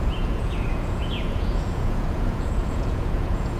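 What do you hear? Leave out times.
Steady outdoor background noise.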